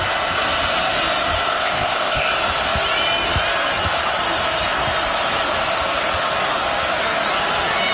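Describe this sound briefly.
Basketball being dribbled on a hardwood court, a string of short low thuds, over the steady murmur of a large arena crowd.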